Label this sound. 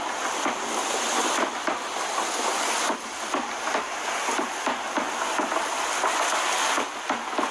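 rain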